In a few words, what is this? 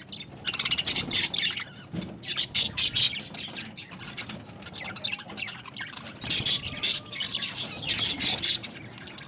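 budgie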